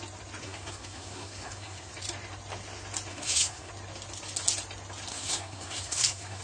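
Leaf lettuce being torn by hand and dropped into a bowl: a series of short, crisp rustles and crackles, coming more often from about two seconds in, over a low steady hum.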